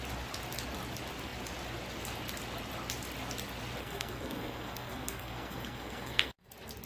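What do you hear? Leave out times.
Steady rain falling, with many scattered sharper drops.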